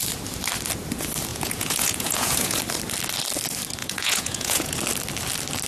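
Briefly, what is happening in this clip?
Clear plastic shrink-wrap being torn and peeled off a phone box and crumpled in the hands.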